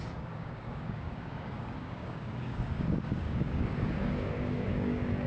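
Low rumble, with a motor engine's steady hum building about two and a half seconds in and holding on.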